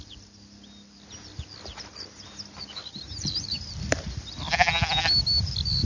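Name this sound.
sheep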